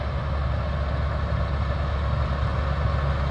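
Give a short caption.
A large tractor's engine runs steadily as it pulls a cultivating-and-seeding implement across the field, slowly growing louder as it comes closer.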